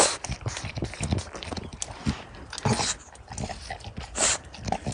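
French bulldog crunching and chewing snow as it eats it from a hand: irregular small crackling bites, with a few louder breathy hissing bursts, the loudest right at the start.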